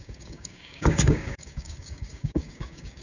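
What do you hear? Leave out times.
Yanagiba blade scraping across a whetstone in sharpening strokes.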